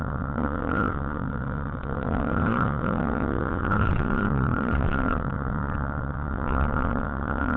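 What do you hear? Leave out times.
A small engine-driven vehicle driving over a rough dirt track, heard from on board. The engine revs up and down again and again over a steady high whine, with sharp knocks and rattles as it goes over bumps.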